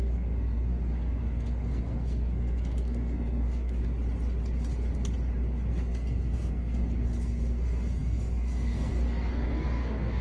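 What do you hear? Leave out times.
Cabin running noise of an N700A Shinkansen at speed, a steady low rumble.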